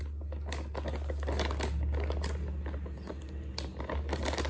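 Plastic bags crinkling as duct tape is pressed along the rim and folded over, a dense run of crackles that grows busier near the end, over a steady low hum.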